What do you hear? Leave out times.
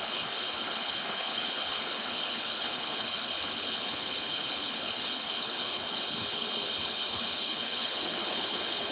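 TIG welding arc on carbon steel boiler pipe: a steady, even hiss, strongest in the high pitches, with faint high whines running through it.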